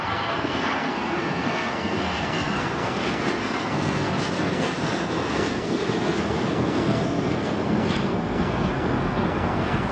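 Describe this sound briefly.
Ryanair Boeing 737-800's two CFM56 turbofan engines at takeoff power, a loud continuous rush as the jet rolls and climbs out.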